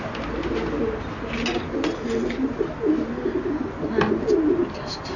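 A pigeon cooing in repeated low phrases, with a few light clicks and knocks mixed in.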